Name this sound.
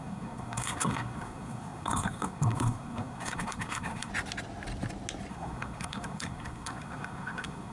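cotton swab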